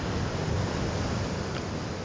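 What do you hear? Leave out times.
Wind blowing across the microphone mixed with small waves washing against the shoreline rocks.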